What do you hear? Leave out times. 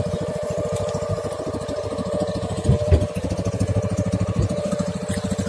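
A small boat engine running steadily with a fast, even chug that slowly fades.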